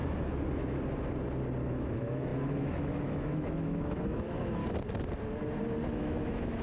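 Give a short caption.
Snowmobile engine idling steadily.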